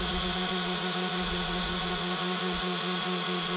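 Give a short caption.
Random orbital sander running steadily on a wooden panel.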